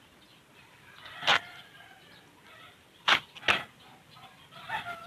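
Sharp knocks from the motorcycle being handled by hand during the oil change: one, then two close together about halfway, the loudest sounds here. Chickens cluck faintly near the end.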